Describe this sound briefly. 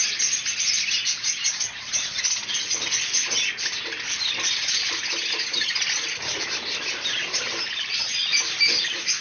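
A flock of budgerigars chattering continuously: a dense, overlapping mix of warbles, chirps and short squeaky calls.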